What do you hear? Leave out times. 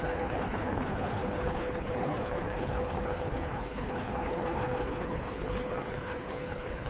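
FPV quadcopter's motors whining under heavy hiss from the analog video feed, with a steady hum beneath.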